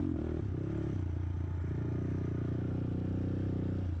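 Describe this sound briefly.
Honda TRX450R quad's single-cylinder four-stroke engine running as it is ridden over a dirt track, mostly holding steady revs.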